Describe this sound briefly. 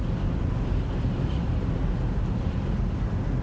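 Steady low rumble of a car driving: engine and road noise heard from inside the cabin.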